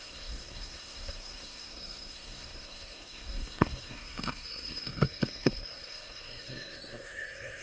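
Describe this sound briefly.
Flextail battery-powered air pump running with a steady whine as it inflates an Exped Synmat Hyperlite sleeping pad.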